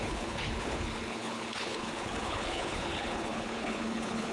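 An R160-series New York City subway car standing at a platform with its air-conditioning and auxiliary equipment running: a steady hum and hiss, with a couple of faint clicks.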